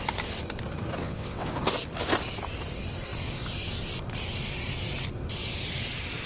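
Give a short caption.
Aerosol spray paint can hissing as paint goes on.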